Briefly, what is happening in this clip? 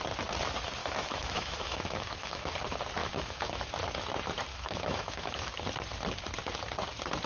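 Light rain pattering: a steady, irregular scatter of small drops.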